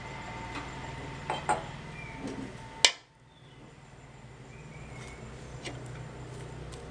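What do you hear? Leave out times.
Steel ladle clinking against a metal cooking pot a handful of times while stirring a thick vegetable dish.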